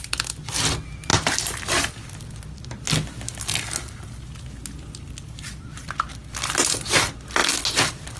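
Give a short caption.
Hands kneading, stretching and pressing a thick pink slime mixed with small beads, giving irregular sticky crackles, pops and tearing sounds as it pulls apart, with one sharper pop late on.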